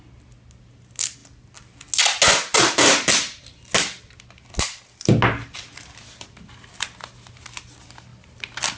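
Red building-wrap tape being pulled off its roll in a run of sharp, loud rips about one and a half to five and a half seconds in. Near the end come softer crinkling and rubbing as the strip is pressed onto the plastic wrap.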